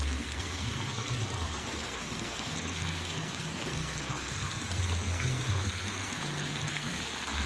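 Water spraying from a perforated PVC pipe and splashing into a fish pond: a steady trickling and splashing, with low rumbles coming and going underneath.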